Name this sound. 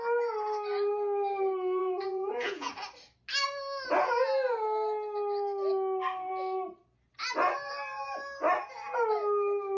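dog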